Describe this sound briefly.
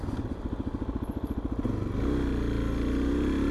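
Single-cylinder four-stroke engine of a 2019 Suzuki DR-Z400 motorcycle running under way.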